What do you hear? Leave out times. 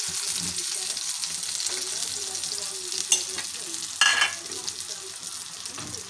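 Chicken mince kebabs sizzling in shallow oil in a frying pan.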